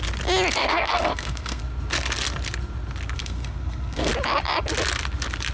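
Cockatoo giving two short, wavering vocal sounds, one about half a second in and one around four seconds, with light crinkling and clicking between them.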